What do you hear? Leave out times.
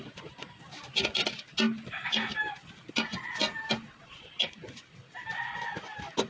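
Metal spoon clinking and scraping against a steel pot while mashing cooked sweet potato, in many quick, sharp clicks. A bird calls in the background several times.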